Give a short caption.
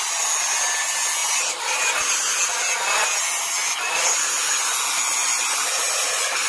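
Steel knife blank ground against a motor-driven grinding wheel: a steady hissing grind of metal on abrasive, broken briefly a few times as the blank is lifted and set back.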